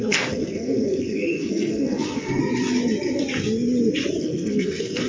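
Many racing pigeons cooing at once: a dense, overlapping chorus of low coos that rise and fall, with a few sharp clicks near the start.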